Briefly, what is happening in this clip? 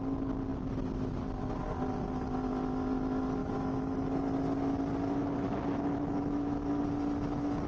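Motorcycle with an 1100 cc engine and an SC-Project exhaust, heard from close to the exhaust, running at a steady cruise.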